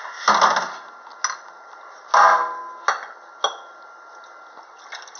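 Drinking glasses and a glass beer bottle knocking and clinking in a stainless steel sink: several separate sharp clinks, the loudest about two seconds in, ringing briefly.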